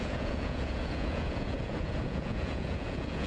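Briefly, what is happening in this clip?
Union Pacific freight train of autorack cars rolling across a bridge: a steady rumble of wheels on rail.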